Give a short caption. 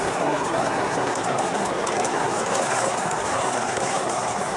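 Garden hose running a steady stream of water into a compost pile of grass clippings and greens, wetting it so the pile will heat up.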